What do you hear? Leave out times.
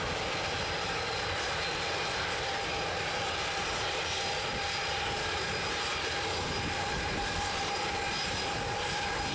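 A Boeing 737-800's CFM56-7B jet engines at taxi power: a steady rushing hum that grows louder as the aircraft comes closer.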